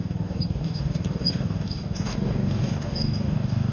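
Lawn mower engine running steadily with a fast, even pulse as it tows a metal wagon over rough forest ground, with knocks and rattles from the bumping wagon. Short high squeaks repeat throughout.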